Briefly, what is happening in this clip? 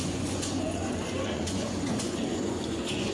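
Ride-on miniature railway train rolling along the track: a steady low rumble of the wheels, with scattered clicks at uneven spacing.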